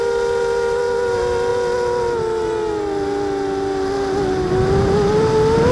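260-size FPV quadcopter's electric motors and propellers whining, heard through the onboard camera's microphone; the pitch holds, sags over a couple of seconds as the throttle comes off, then climbs back with a rush of air as the throttle goes up again near the end.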